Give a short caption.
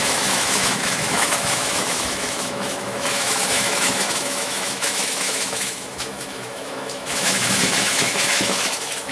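Dyson ball upright vacuum running with a steady motor whine while it is pushed back and forth into a pile of small crunchy plastic bits. The debris rattles and crackles as it is sucked up, and the noise swells and fades with each pass.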